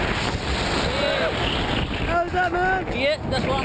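Strong wind rushing over the camera microphone while descending under an open tandem parachute canopy. Short voiced calls break through in the second half.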